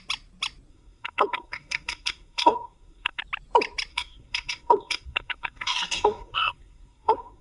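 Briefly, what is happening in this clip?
Bird-lure recording of rail calls, moorhen and watercock.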